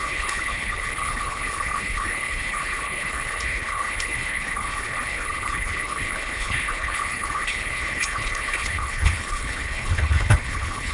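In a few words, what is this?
microphone buffeting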